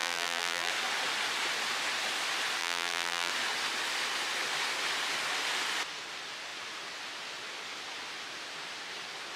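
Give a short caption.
Small waterfall splashing down a rock ledge into a shallow pool: a steady rushing hiss.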